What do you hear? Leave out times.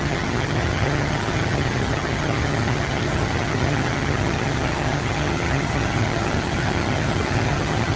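Large waterfall and rapids, white water pouring over rock ledges: a loud, steady rushing noise, heaviest in the low end.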